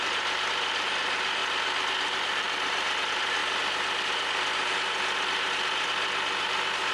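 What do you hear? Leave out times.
Caterpillar 3406 inline-six diesel engine of a twin-screw International 2070 truck running steadily.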